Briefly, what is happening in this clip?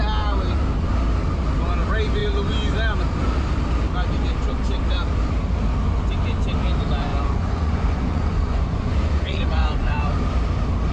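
Steady low drone of a semi-truck's engine and road noise heard from inside the cab while cruising at highway speed.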